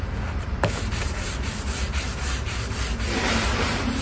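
An applicator pad rubbing oil stain across a bare Japanese elm board in repeated strokes, a steady scrubbing sound. There is a single sharp click just under a second in.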